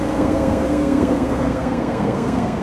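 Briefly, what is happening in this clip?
Seibu new 101 series resistance-controlled electric train running, heard from inside the passenger car: traction motor and gear whine over rail and wheel noise.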